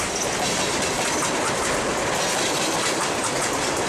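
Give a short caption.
Iowa Northern freight train's tank cars rolling past close by: a loud, steady noise of steel wheels running on the rails.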